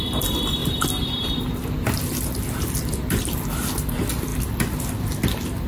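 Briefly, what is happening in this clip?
Bare hand squishing and mixing rice with runny dal on a steel plate: wet squelching with scattered small smacks and clicks.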